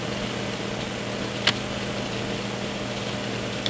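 Steady low electrical hum and hiss of the recording's room tone, with two faint short clicks, one a little under halfway through and one near the end.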